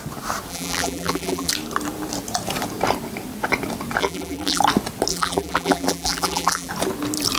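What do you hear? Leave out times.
Close-miked sounds of a man eating cotton candy: chewing and mouth noises, a continual run of sharp clicks with a couple of short rustling bursts in between.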